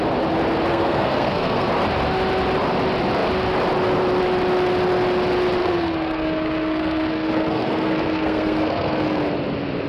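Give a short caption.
Onboard sound of a radio-controlled Yak model aerobatic plane's motor and propeller at high power: a steady drone whose pitch steps up and down with the throttle, over rushing wind on the microphone.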